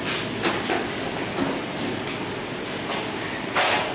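1988 KONE traction elevator car travelling: a steady low rumble with scattered light clicks. A short, loud rush of noise comes just before the end as the car arrives at the landing.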